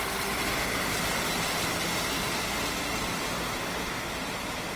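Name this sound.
diesel railcar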